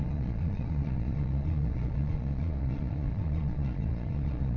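Steady low rumble aboard a bulk carrier under way through thin sea ice, even throughout with no single event standing out.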